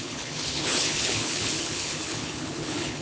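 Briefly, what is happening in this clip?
Paratha frying in ghee on a nonstick pan, giving a soft steady sizzle.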